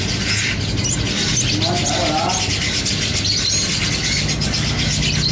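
Small birds chirping in thin, high tweets scattered throughout, over rubbing and rustling from a sunbird being handled in the hand as it flutters its wings.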